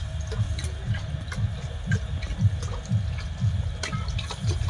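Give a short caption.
Milk pouring from a plastic bottle into a wok, over a continuous low, unevenly pulsing rumble with scattered light clicks.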